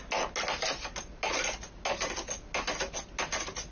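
Irregular clicks and light rattles from working a domestic punchcard knitting machine, with plastic and metal parts knocking against the needle bed as it is reset to re-knit the first row.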